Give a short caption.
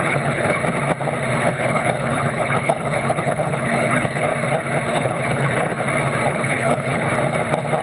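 Electric Miss Geico RC racing catamaran running at speed: a steady motor and propeller drone with several low humming tones over a wash of rushing water.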